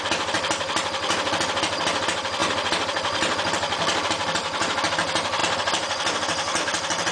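Briggs & Stratton Animal single-cylinder four-stroke kart engine running steadily at an even speed, with no revving, during break-in of a new motor.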